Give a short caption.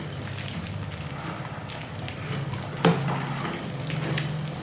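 Many mice scurrying over a plastic bucket trap and wooden ramps: a steady patter and scrabble of small claws, with scattered sharp clicks and knocks as the cardboard lid tips under them, and a low hum underneath.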